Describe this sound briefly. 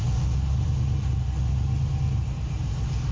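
1968 Chevy C10 pickup engine running just after start-up with a steady, loud, deep exhaust rumble as the truck pulls away.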